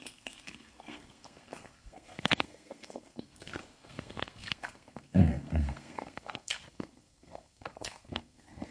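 A person chewing and smacking on seafood boil food, with wet mouth clicks and smacks throughout. Two dull low thumps about five and a half seconds in.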